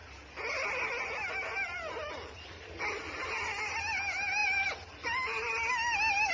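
Newborn beagle puppy crying: three long, wavering cries of about two seconds each, the last one falling in pitch as it ends.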